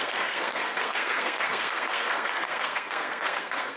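Audience applauding: many hands clapping together in a steady patter that starts to die down at the very end.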